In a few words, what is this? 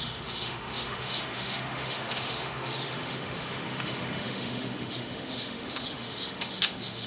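bird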